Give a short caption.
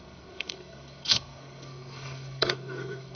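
Small clicks and taps of hands working a mini hot glue gun and pressing small pieces onto a paper journal page.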